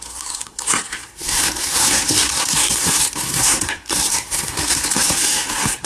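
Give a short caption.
Clear plastic packaging bag crinkling and rustling as it is handled and opened around a small plastic part, with a folded paper leaflet and a cardboard box rustling too. The sound comes in irregular loud bursts.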